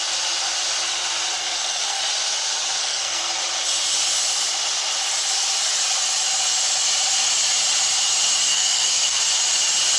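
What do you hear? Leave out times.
Sawmill vertical band saw running and cutting lengthwise through a large timber beam: a steady, loud sawing noise with a constant high whine.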